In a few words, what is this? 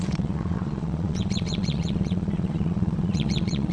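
songbird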